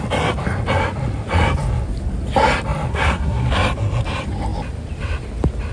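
Bully-type pit bull panting with its mouth open, a steady run of short breaths about two to three a second.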